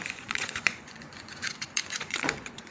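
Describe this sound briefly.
Crinkling of a metallised anti-static plastic bag as it is handled and slit open with a snap-off utility knife.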